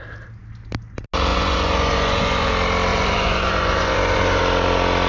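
A vehicle engine idling steadily. It starts suddenly about a second in, after a brief quiet stretch with a couple of clicks.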